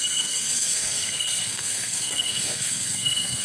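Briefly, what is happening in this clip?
Steady insect chorus.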